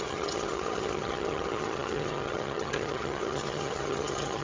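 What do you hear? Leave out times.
Breaded tilapia fillets deep-frying in oil in a cast-iron skillet: a steady sizzle with scattered small pops and ticks, over a faint steady hum.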